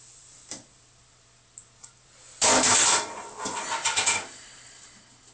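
A faint click, then about two and a half seconds in a sudden, very loud thump that overloads the recording, followed by a second of quieter knocking and rattling.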